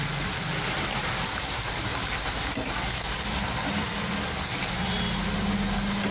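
Flat beans and aubergine in mustard paste sizzling in a metal kadai while a metal spatula stirs them, with a sharp clink of the spatula on the pan about three seconds in and another near the end.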